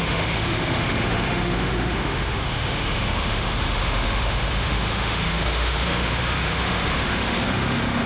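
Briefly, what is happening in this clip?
Vintage tractor engines running steadily as a grey Ferguson and red Massey Ferguson tractors drive one after another through a shallow ford, with water splashing and rushing around their wheels.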